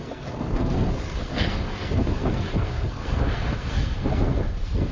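Wind buffeting the microphone on the deck of a sailing yacht under way, a steady low rumble.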